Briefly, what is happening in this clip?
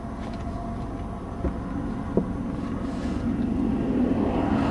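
Steady rumble of a vehicle heard from inside its cabin.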